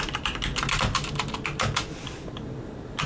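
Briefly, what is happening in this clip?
Typing on a computer keyboard in bursts. A few keystrokes come first.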